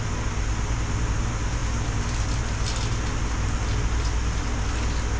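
Steady low hum with an even hiss over it, and a few faint light clicks about one and a half to two and a half seconds in.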